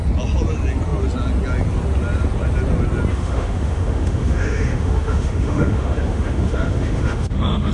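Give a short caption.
Steady low rumble of wind on the microphone and a tour boat's engine on an open top deck, with passengers talking in the background.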